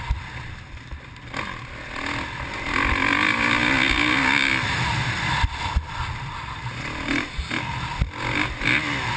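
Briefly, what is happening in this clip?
Dirt bike engine heard from the rider's helmet, revving up through the gears and backing off again several times as the bike runs the track, with wind rushing over the microphone. The engine pitch climbs and falls in repeated surges, with brief dips where the throttle is shut.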